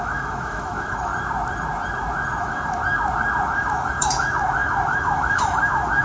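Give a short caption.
Emergency siren.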